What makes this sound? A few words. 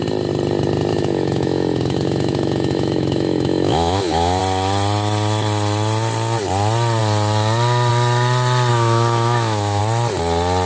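chainsaw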